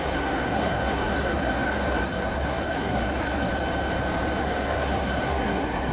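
SNCF CC 72000-class diesel locomotive (CC 72084) standing and idling, its V16 diesel engine and cooling fans running loud and steady, with a low hum and a thin high whine held on top.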